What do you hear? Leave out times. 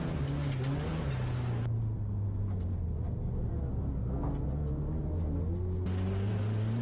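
Folk-race car engine heard from inside the cabin, revving up and dropping back again and again as the car accelerates and lifts through the corners, with road noise underneath. The engine is pulling evenly after its spark plugs and ignition coil were changed, injectors cleaned and timing adjusted.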